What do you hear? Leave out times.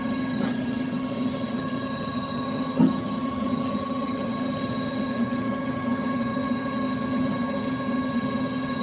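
Electric motor turning a ball-chain kinetic sculpture, giving a steady whine of several held tones.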